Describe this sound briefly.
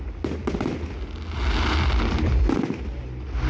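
Aerial fireworks shells bursting in quick succession: low booms and sharp bangs with a crackle of many small reports.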